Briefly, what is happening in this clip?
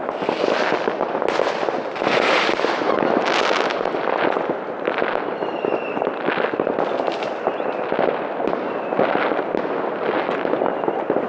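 New Year's fireworks: a dense, unbroken run of bangs and crackling.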